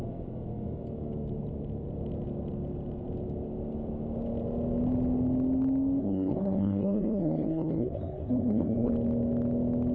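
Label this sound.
car engine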